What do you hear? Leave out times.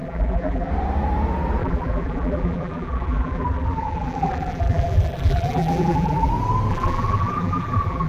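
A siren wailing slowly.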